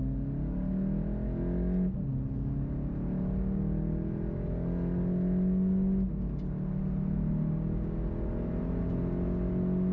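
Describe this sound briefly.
VW Golf GTI TCR's turbocharged 2.0-litre four-cylinder heard from inside the cabin, accelerating hard through the gears.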